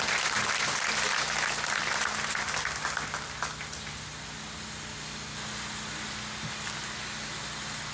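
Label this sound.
applause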